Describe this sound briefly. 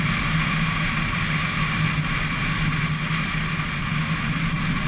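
Car engine droning steadily at cruising speed with rushing wind and road noise, heard from a camera mounted outside on the car's body.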